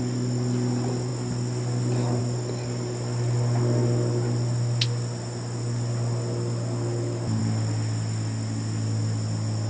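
Steady chorus of singing insects, two high even tones that hold through without a break, over a low steady hum that drops slightly in pitch about seven seconds in. One small click near the middle.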